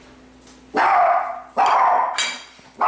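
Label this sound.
dog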